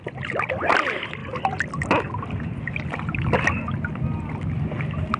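Seawater sloshing and splashing around a person wading waist-deep, with a few brief sharper splashes.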